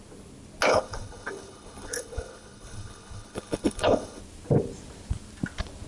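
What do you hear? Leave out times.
A few sharp metallic clicks and knocks.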